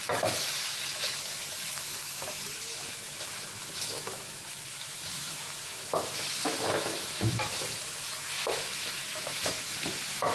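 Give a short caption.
Fried noodles and greens stir-fried in a wok over a gas flame: a steady sizzle with frequent clicks and scrapes of a wooden spatula against the wok.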